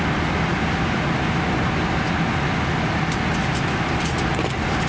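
Steady in-flight cabin noise of a Boeing 777-300ER: a constant drone of engines and airflow. In the second half, a few faint light clicks as a plastic ice cream tub is handled.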